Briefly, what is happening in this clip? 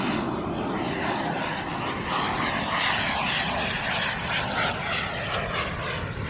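Radio-controlled model jet flying past.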